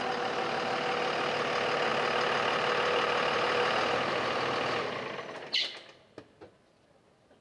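Dodge Ram pickup truck's engine running as it pulls in and stops, the sound dying away about four and a half seconds in. A short high squeal follows, then a couple of faint clicks.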